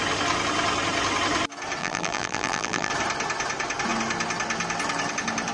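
Combined rice mill, destoner and vibro sifter running, its vibrating sieve deck chattering in a fast, even rattle as grain flows across it. The sound breaks off sharply about one and a half seconds in and picks up again at once.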